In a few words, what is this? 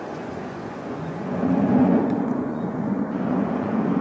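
jet airliner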